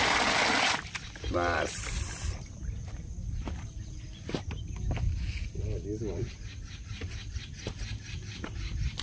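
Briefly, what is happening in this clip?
Water from an outdoor tap gushing into a plastic basin where meat is being washed by hand.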